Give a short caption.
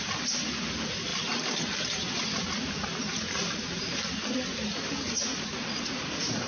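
Steady high-pitched drone of forest insects, unbroken throughout, with a few short, faint high chirps over it.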